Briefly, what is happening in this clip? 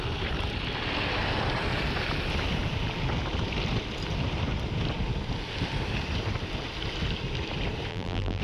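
Wind buffeting the microphone while a mountain bike rides fast over rough trail, with the bike rattling and clicking over the bumps.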